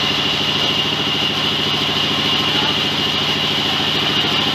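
Sawmill engine running steadily, an even rhythmic thrum with a steady high whine over it.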